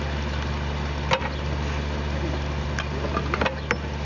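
Hammer strikes on the roof as the ridge vent's bottom flange is nailed down: a single knock about a second in, then a run of quick knocks near the end, over a steady low mechanical hum.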